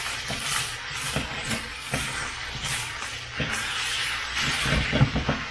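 Fried rice sizzling in a stainless steel skillet while a utensil stirs it, scraping irregularly against the bottom of the pan.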